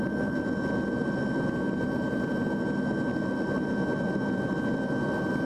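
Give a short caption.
Steady in-flight cabin drone of a YS-11's Rolls-Royce Dart 10 turboprop engines: a constant high whine over a dense low rumble.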